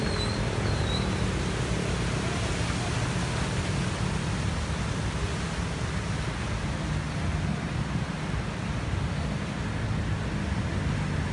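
Traffic driving through a flooded road: a steady rush of tyres pushing through deep water, with engines rumbling underneath.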